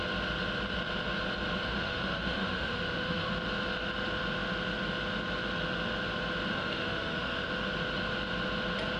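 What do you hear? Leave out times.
A milling machine's end mill cuts steadily through a workpiece clamped in the vise as the table feeds. The cutting sound is continuous and even, with several held tones over the machine's motor hum.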